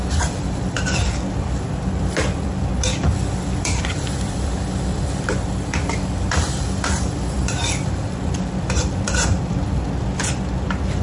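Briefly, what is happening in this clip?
A metal ladle stirs pork and vegetables in a wok, clinking and scraping against the pan at irregular intervals.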